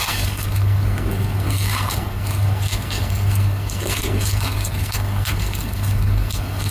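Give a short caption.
Plastic cling film being smoothed and pressed down over a bowl by hand.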